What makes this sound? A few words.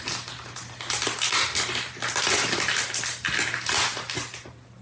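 crinkling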